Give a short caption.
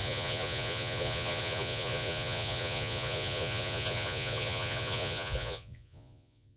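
Whirlpool top-load washing machine filling: water sprays from the fill nozzle into the drum onto the clothes.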